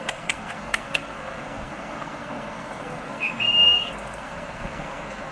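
Indian ringneck parrot giving a short high whistle about three and a half seconds in: a brief note, then a held one of about half a second. Before it, near the start, a quick run of about seven sharp clicks, all over a steady background hiss.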